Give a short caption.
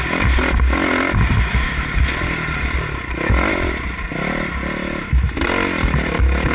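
Off-road motorcycle engine heard from on the bike while it is ridden over rough ground, revving up and down continuously, with frequent clattering knocks and thumps.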